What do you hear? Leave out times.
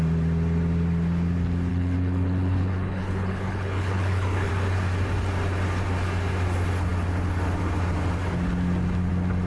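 Diesel bus engine droning steadily under way, heard from on board.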